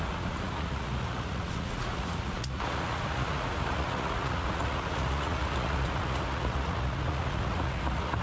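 Strong tropical-storm wind gusting against the microphone: a steady rushing noise over a deep rumble.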